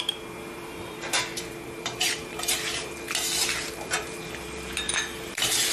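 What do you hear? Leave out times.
A metal spoon clinks and scrapes against a cooking pan a handful of times.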